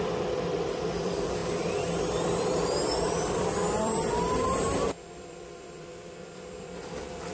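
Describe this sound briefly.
Electric spindle of a 4-axis CNC wood router running.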